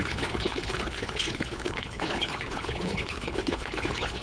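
Can of Great Stuff Gaps & Cracks spray foam being shaken hard by hand, giving a run of quick, irregular clicks and rattles.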